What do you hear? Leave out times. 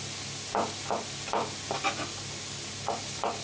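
Chef's knife chopping cherry tomatoes on a plastic cutting board: about nine sharp, unevenly spaced knocks of the blade hitting the board, over a steady sizzle from a frying pan.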